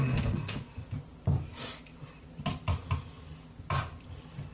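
Handling noise, then several sharp metallic clicks and knocks as a tin can of pasta sauce and a hand-held can opener are set down and the opener is clamped onto the rim.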